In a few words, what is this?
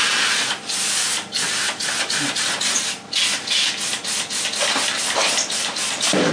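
water spray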